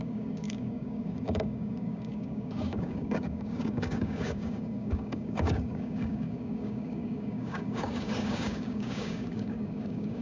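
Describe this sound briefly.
Scattered clicks and scrapes of a hand working behind a car's plastic wheel-well liner to reach the fog light bulb.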